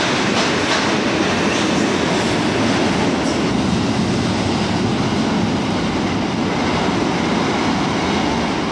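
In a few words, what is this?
train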